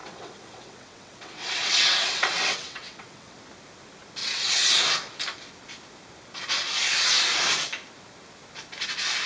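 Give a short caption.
Bolo knife blade slicing through sheets of paper.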